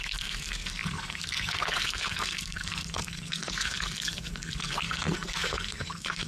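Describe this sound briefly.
Fish thrashing and splashing in a shallow, muddy trickle of water left in a drained pond: a run of many quick small splashes over the trickling water.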